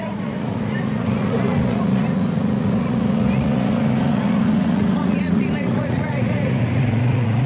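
Small engine of a trackless kiddie train running with a steady, even hum, with children's voices over it.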